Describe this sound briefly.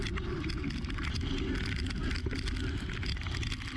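Hurricane-force wind buffeting the microphone with a loud, continuous low rumble, mixed with the hiss of driving rain.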